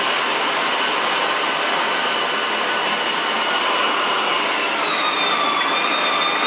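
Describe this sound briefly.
Electric meat grinder running as it minces pork through a coarse 8 mm plate.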